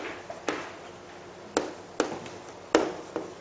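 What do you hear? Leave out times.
A stick of chalk writing on a chalkboard: a string of sharp, irregular taps and light scrapes as each stroke is made, in quick clusters with short pauses between words.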